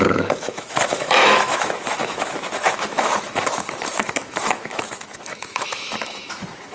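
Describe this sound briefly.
Crinkling and crackling of an aluminium foil takeaway tray as its crimped rim is bent back and the lid is pried off.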